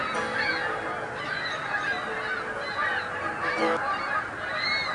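A flock of Canada geese honking, many calls overlapping without a break.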